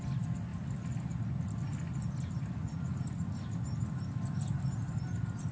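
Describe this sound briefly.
Open-field ambience.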